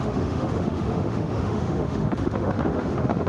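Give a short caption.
Wind rushing over the microphone of a moving motorcycle, with the bike's engine running underneath as it climbs.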